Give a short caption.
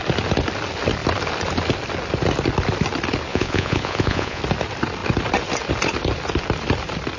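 Rain falling, with many irregular drops ticking on a nearby surface over a faint steady hiss.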